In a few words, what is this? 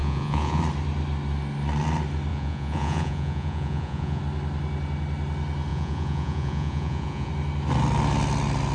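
tractor engine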